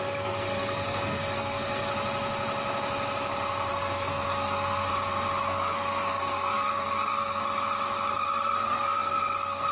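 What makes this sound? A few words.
milling machine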